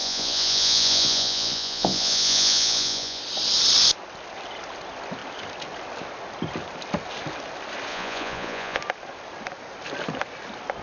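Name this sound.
insects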